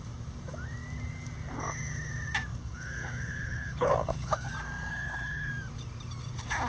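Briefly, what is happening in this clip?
Bantam chickens calling.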